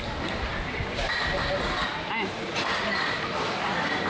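Light clinks of chopsticks and a spoon against ceramic dishes and bowls at a dining table, over background voices, with a thin steady high ring from about a second in.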